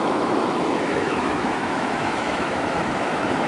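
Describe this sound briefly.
Shallow rocky stream rushing over and between boulders: a steady, even water noise.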